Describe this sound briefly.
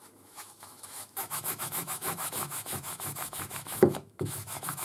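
A cloth rubbed by hand on aluminium during mirror polishing.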